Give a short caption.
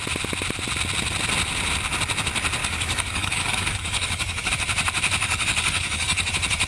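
Helicopter in steady flight, heard from inside the cabin: a constant low drone from the rotor and engine under a steady rush of wind noise.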